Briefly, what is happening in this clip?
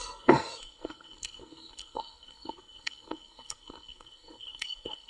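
Close-up eating sounds of a man eating fried masala fish with his fingers: wet chewing, lip smacks and small clicks.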